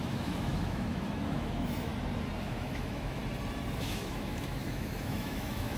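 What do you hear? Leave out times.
City street traffic at a busy downtown intersection: a steady low rumble of passing vehicles.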